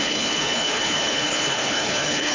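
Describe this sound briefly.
Corrugated iron rollforming line with its rotating guillotine running.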